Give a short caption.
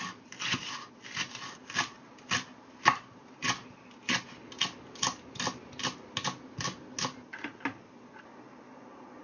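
Kitchen knife chopping vegetables, among them a leek, on a wooden cutting board.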